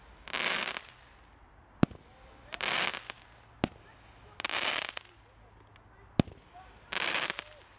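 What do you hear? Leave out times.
Standard Fireworks Glitter Glory and Golden Glory ground mines going off.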